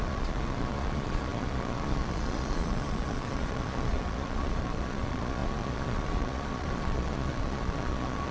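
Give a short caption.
Steady flight-deck noise inside a Boeing 787 cockpit: the constant rush of airflow and air conditioning. A faint, steady high tone runs throughout.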